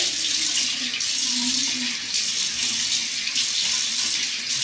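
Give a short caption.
Bathroom sink tap running in a steady stream while hands splash water up onto a face, with irregular splashes throughout.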